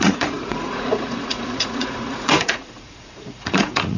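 Piano-key transport buttons of a National Panasonic RQ-516S cassette boombox clicking: a key goes down and the tape mechanism whirs steadily for about two seconds, winding the tape back, then stops with a sharp clack. Near the end two more key clicks follow.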